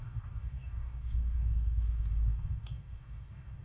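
A low rumble swells about a second in and fades just before three seconds. Two sharp computer mouse clicks sound over it, one at the start and one just before three seconds.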